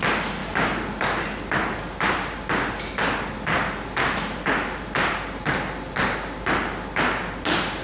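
Hard-soled shoes stepping on a stage floor at a steady walking pace, about two steps a second, each step echoing briefly in the large room.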